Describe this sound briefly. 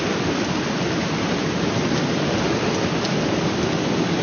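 Heavy rain falling steadily in a thunderstorm.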